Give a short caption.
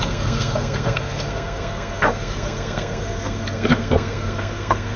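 CAT M314 wheeled excavator's diesel engine running steadily, with steady whining tones over it. A few sharp knocks as the bucket works the soil.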